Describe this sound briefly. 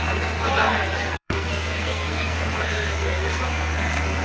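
A hydraulic excavator's diesel engine running with a steady low drone under the chatter of a large crowd.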